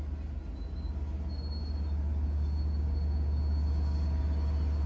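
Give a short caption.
LIRR C3 bilevel passenger coaches rolling slowly over the rails as the train brakes into the station.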